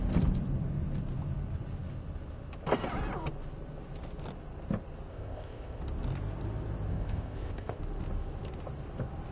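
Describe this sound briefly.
Car engine and road noise heard from inside the cabin, the engine note rising and falling as the car speeds up and slows.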